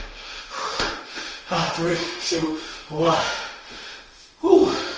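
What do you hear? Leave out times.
Burpees on a floor mat.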